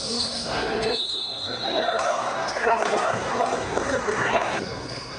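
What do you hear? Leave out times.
Live indoor basketball game sound echoing in a gym: a basketball bouncing, many short high squeaks of sneakers on the wooden court, and players' voices calling out.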